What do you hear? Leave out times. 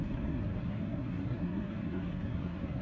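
Steady electrical hum from energized small distribution transformers and their power supply, a drone of several steady low tones over a faint hiss.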